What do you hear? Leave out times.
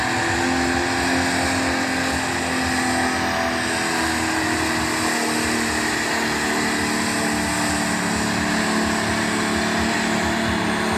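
Diesel pulling tractor's engine running loud and steady at full throttle under heavy load as it drags a weight-transfer sled down the track.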